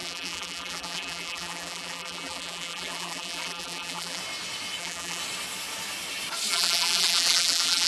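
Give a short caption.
Large circular sawmill blade, driven by a steam traction engine, whining as it cuts through a log.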